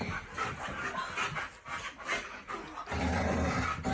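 Alaskan malamutes panting and sniffing, then about three seconds in a loud, low, rough growl that carries on.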